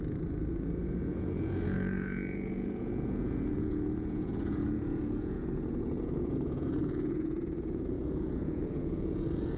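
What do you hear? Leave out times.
A procession of motor scooters riding past. Many small engines run and rev over one another in a loud, continuous drone.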